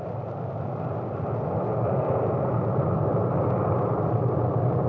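Polaris missile's solid-fuel rocket motor firing as the missile climbs: a steady, noisy rumble that grows louder over the first two seconds, then holds.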